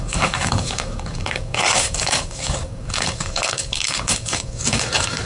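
Clear plastic coin flips and their plastic bag crinkling and rustling as they are handled and pulled apart, in irregular crackles with one louder snap a little over two seconds in.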